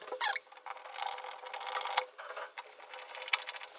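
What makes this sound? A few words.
screwdriver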